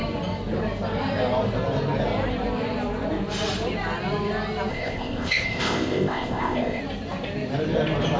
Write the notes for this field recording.
sunday lunch time, motorcycle race in the TV